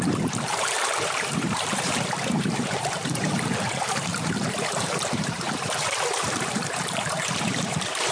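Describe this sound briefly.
Small wind-driven lake waves lapping and splashing against shoreline stones in a continuous wash of water.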